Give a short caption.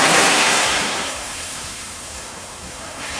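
Ocean surf on a sandy beach: waves break and wash up the shore.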